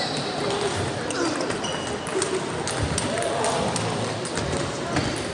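Table tennis balls clicking irregularly off bats and tables from several matches played at once, echoing in a large sports hall, with indistinct voices.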